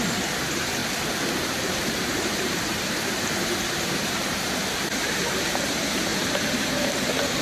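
Steady, even outdoor background hiss with no distinct events.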